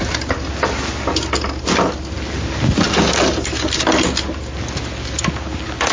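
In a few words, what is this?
handling noise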